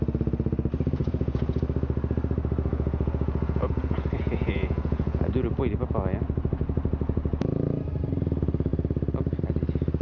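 A KTM 125 Duke's single-cylinder four-stroke engine runs loud through an aftermarket Akrapovič exhaust while the bike is ridden through traffic, with a steady, fast pulse.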